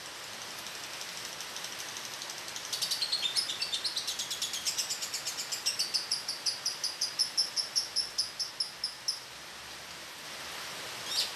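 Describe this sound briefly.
Lovebird's rapid chattering trill (ngekek).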